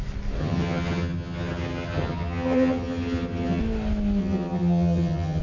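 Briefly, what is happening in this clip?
Race car engine pulling hard through the course.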